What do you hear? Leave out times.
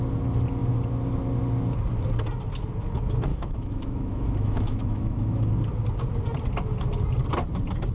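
Volvo 940 rally car's engine driven hard on a gravel stage, heard from inside the cabin.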